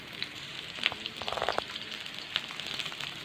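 Hot oil sizzling in a wok as onion, garlic, chillies and freshly added curry leaves sauté, with scattered sharp crackles and a short denser burst of crackling about one and a half seconds in.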